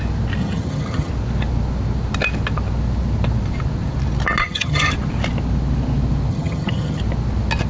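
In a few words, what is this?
pliers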